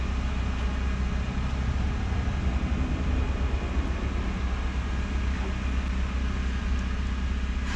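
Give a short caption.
A steady low mechanical hum.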